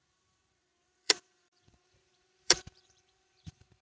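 Two sharp clicks about a second and a half apart, then a fainter one near the end, over a faint steady hum.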